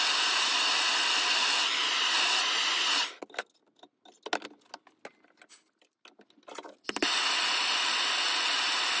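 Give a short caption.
Handheld gas blowtorch hissing steadily as it heats a steel Allen key red-hot so it can be bent. It runs in three long stretches.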